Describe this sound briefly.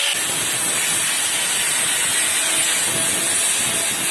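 Angle grinder grinding the rusty iron of an old nail puller held in a vise, its motor pitch sagging and recovering as the disc bites.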